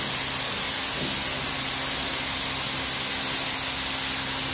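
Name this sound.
spray gun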